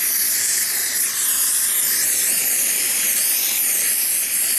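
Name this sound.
gas torch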